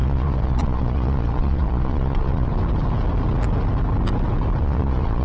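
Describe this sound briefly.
Steady rumble of a car driving, road and engine noise, with faint scattered clicks.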